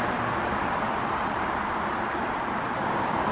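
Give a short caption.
Mercedes-AMG C43's 3.0-litre twin-turbo V6 exhaust under hard acceleration in a road tunnel, echoing off the walls.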